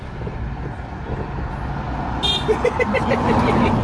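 Steady low rumble of car and road traffic heard from inside a car cabin. It grows louder in the last second and a half, with a run of short, quickly repeated pulsed tones.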